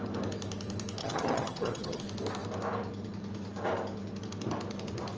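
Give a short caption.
Carving chisel working stone.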